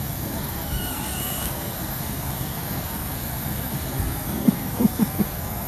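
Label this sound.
animal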